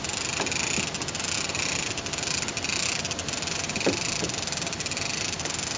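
Water lapping against a kayak hull under a steady hiss, with a few small plops and light clicks from the fishing reel as a fish is reeled up slowly.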